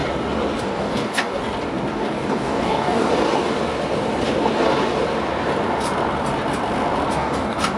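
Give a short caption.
Tatra T6A5 tram running along the track, heard from the driver's cab: a steady rolling rumble of steel wheels on rails.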